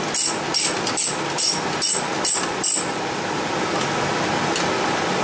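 Socket ratchet clicking in quick back-and-forth strokes, two or three a second, as intake manifold bolts are snugged down. The ratcheting stops about two and a half seconds in.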